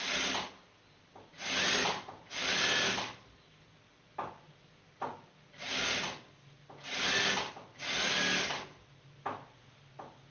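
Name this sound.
sewing machine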